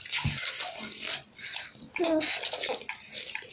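A child slurping and chewing instant noodles at close range: a run of short, wet sucking and smacking sounds, loudest a little over two seconds in.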